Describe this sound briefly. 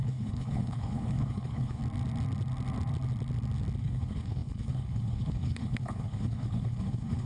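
Loud, steady wind rumble on the microphone of an action camera riding at racing speed on a road bicycle, with the hiss of tyres on tarmac underneath.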